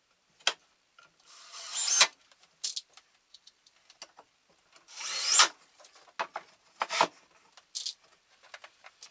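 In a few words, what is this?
cordless drill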